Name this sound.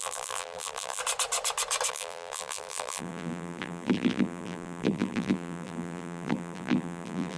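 ratchet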